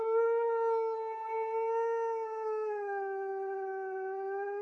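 Dog howling: one long, unbroken howl at a nearly level pitch that sags slightly about halfway through.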